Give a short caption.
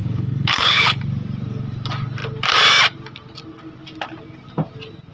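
Cordless power driver spinning out the bolts of the cam sprocket cover on a motorcycle cylinder head.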